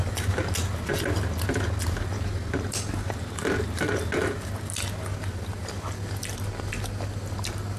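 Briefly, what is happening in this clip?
Close-miked chewing and biting of crispy fried puri and curry: irregular crunches, mouth clicks and wet smacks, some sharper and louder than others, over a steady low hum.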